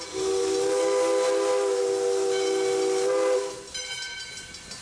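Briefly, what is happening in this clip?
Steam locomotive Valley Railroad #40 departing.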